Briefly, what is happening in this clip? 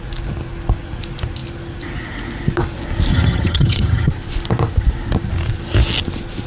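Small, sharp clicks and taps of steel watchmaking tools against brass pocket-watch plates and parts.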